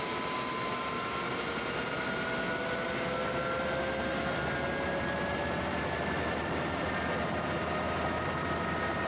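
A turbine tour helicopter running on the helipad close by: a steady loud rush of rotor and engine noise with whining tones that slowly rise in pitch over the first several seconds, fading away near the end.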